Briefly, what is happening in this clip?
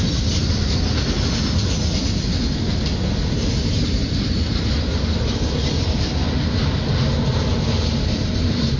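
Freight train of open-top hopper cars rolling past: a steady rumble of steel wheels on rail. Wheel squeal comes and goes, with a few brief clanks.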